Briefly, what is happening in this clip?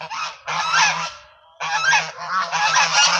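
A flock of domestic geese honking loudly, many overlapping calls one after another.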